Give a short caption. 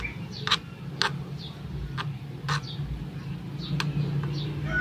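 Metal spatula clicking and scraping against a small aluminium wok while stir-frying.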